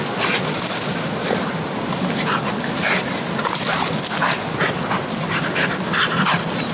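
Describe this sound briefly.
Dog panting in quick, short, irregular breaths as it leaps at and tugs a hanging vine.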